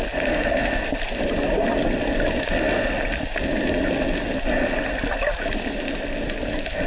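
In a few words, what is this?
underwater water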